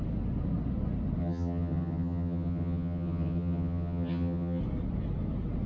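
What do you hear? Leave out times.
Steady cabin noise inside an Airbus A320-family airliner on final approach, the engines and airflow making an even low rumble.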